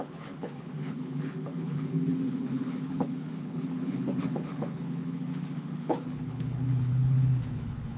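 Honeybees humming steadily over an opened Langstroth hive, with light clicks and scrapes of a hive tool on the wooden frames. A low vehicle rumble swells about five and a half seconds in and fades near the end.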